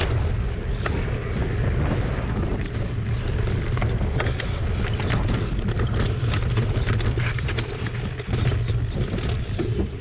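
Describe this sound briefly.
Wind buffeting the microphone of a camera mounted on a mountain bike coasting down a rough dirt singletrack. Many short clicks and rattles come from the bike as it goes over the bumps.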